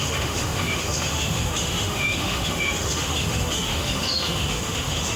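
Wild wetland ambience: birds chirping with short down-slurred calls over a dense high chatter and a thin, steady high insect buzz that breaks off now and then, with a low rumble underneath.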